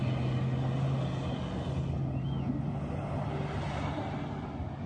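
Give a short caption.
Pickup truck engine held at steady high revs with tyres churning in mud: a truck bogged in deep mud being pulled out on a tow strap.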